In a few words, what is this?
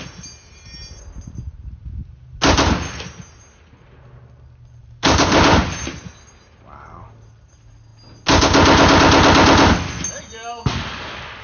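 machine gun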